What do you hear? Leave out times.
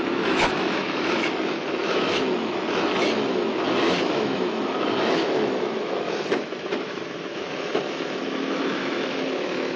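Honda Gyro scooter's small single-cylinder engine running steadily.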